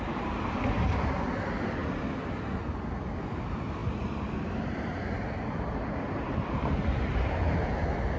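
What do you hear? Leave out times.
Steady outdoor street noise with road traffic.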